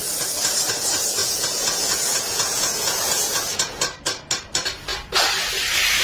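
Gas torch hissing steadily as it heats a copper pot. A run of quick sharp knocks comes about four seconds in. About five seconds in, a sudden loud sizzling hiss of steam starts as hot copper is plunged into a tub of water.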